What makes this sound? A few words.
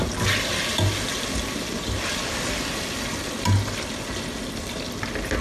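deep frying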